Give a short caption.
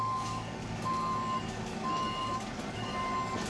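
Diesel engines of an asphalt paver and a road roller running.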